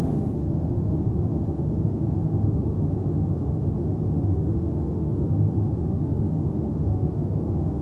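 Steady low rumble of a Boeing 787-9's cabin in flight: airflow and engine noise heard from a window seat. A brief click at the very start.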